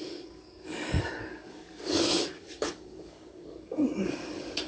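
A woman breathing audibly close to the microphone, with a louder breath about two seconds in, which she herself apologises for. Two brief sharp clicks come later.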